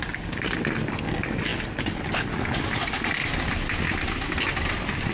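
Wheeled trolley suitcase rolling over rough paving, with a steady rattling rumble and scattered clicks and knocks.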